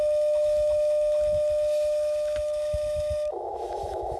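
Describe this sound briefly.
Icom IC-705 transceiver sounding a steady single-pitch tone while it sends a tuning carrier for the mAT-705Plus automatic antenna tuner on the 80 m band.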